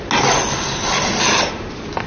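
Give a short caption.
Metal blade of a 5-in-1 painter's tool scraping excess wood filler off a wooden trim board, in repeated gentle strokes.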